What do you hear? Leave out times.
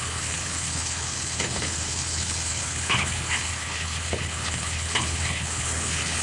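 Burgers, bacon and hot dogs sizzling on a Blackstone flat-top griddle, with a few sharp clicks and scrapes of a metal spatula and burger press against the cooking surface.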